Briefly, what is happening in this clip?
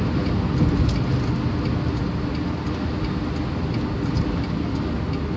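Steady road noise inside a moving minivan's cabin at freeway speed: engine and tyre rumble, mostly low-pitched and even.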